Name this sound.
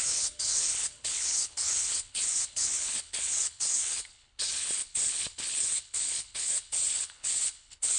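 spray can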